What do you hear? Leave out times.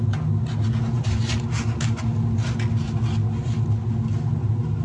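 Kitten digging and scratching in a plastic litter box of granular litter: a quick, irregular patter of scratches and rattling grains over a steady low rumble.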